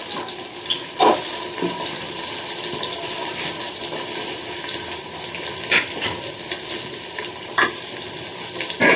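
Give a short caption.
Onions and whole garlic cloves frying in oil in an open aluminium pressure cooker, with the onions starting to brown.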